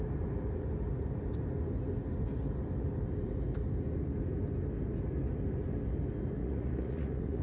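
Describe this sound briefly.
Steady jet airliner cabin noise in flight: engine and airflow rumble heard from inside the cabin at a window seat.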